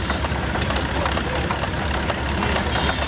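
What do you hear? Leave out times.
Antique machinery running: a steady low engine rumble with scattered knocks and clicks.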